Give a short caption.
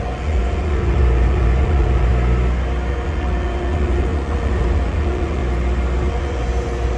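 Liebherr R936 crawler excavator's diesel engine running with a steady hydraulic whine as the boom and arm are moved.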